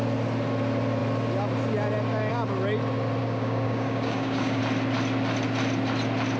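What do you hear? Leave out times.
John Deere cotton picker running with a loud, steady, unchanging hum while its full basket is dumped.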